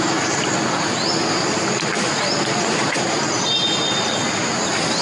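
Steady chorus of insects, with a short high rising chirp repeating about once a second and a couple of faint clicks.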